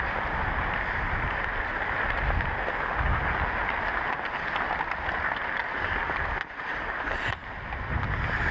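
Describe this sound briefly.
Steady rushing noise from a skating ice hockey player's action camera: wind over the microphone mixed with skate blades cutting the ice.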